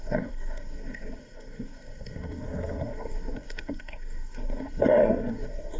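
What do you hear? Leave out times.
Muffled underwater sound as picked up by a camera in a waterproof housing.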